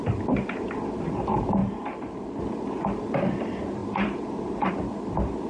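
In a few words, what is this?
tapping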